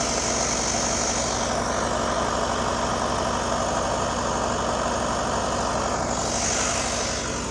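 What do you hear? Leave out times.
Forestry forwarder's diesel engine idling steadily.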